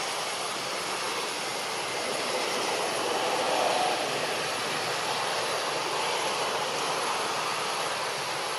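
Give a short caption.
Steady outdoor background noise.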